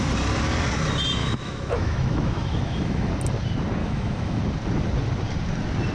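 Motorcycle riding through city traffic: the engine running steadily under a constant rush of wind and road noise on the camera's microphone. The level dips briefly about one and a half seconds in.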